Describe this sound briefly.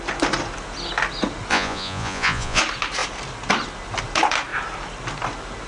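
A steel pry bar working a weathered wooden board loose from a log wall, giving many irregular sharp clicks, knocks and cracks of metal on wood.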